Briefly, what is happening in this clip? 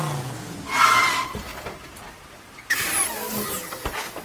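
A car engine revving and falling away as the car pulls up.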